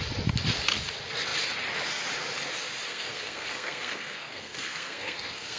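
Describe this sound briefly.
Steady hiss of rain falling on snow.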